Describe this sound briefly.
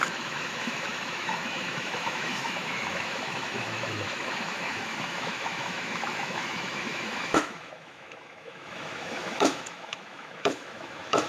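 A steady rushing like a nearby stream.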